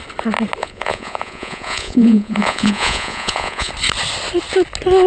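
A woman humming a few short notes of a tune, the last one held a little longer, with scattered sharp clicks and scuffs of footsteps and handling as she walks on a gritty, icy road.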